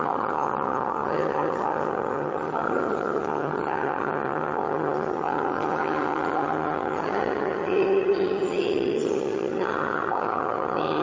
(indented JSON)
{
  "title": "Schaerbeek, Belgium - Announcements melting in the main station at Brussels North",
  "date": "2013-06-19 18:20:00",
  "description": "The huge vaulted ceiling in Brussels North resonates with all the announcements, and they melt in a way that reverberates the whole space.",
  "latitude": "50.86",
  "longitude": "4.36",
  "altitude": "32",
  "timezone": "Europe/Brussels"
}